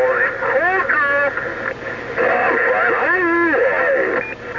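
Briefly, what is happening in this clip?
Voices of other stations coming through the speaker of a President HR2510 10-meter transceiver tuned to 27.085 MHz, hard to make out, over a steady hiss of static.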